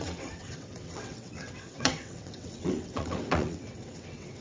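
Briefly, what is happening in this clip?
Stir-fry sizzling in a pan, with irregular clinks and scrapes of a spatula against the pan.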